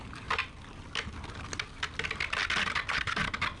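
Metal Beyblade top spinning in a plastic stadium with a few separate clicks, then a run of rapid clicking from about halfway through to near the end.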